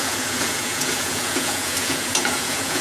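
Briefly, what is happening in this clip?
Bacon and eggplant slices sizzling steadily in hot oil in a pan while being stirred and turned with a wooden utensil, which knocks against the pan in occasional sharp clicks.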